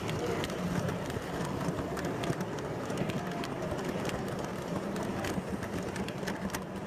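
Model train, a diesel locomotive pulling passenger cars, rolling past close by: a steady hum with many sharp, irregular clicks and rattles from the wheels on the track.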